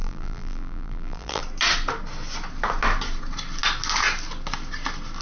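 Cardboard card-box packaging being handled and pulled open: a string of short, irregular scrapes and rustles, the sharpest about two seconds in.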